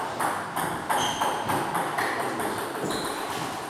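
Table tennis ball knocked back and forth in a rally, clicking off the bats and bouncing on the table, about two to three knocks a second. Each knock rings briefly and echoes in the hall.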